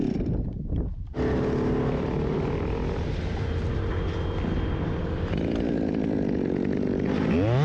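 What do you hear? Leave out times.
Chainsaw cutting through birch wood. The engine pitch drops as the chain bites in and holds lower under load.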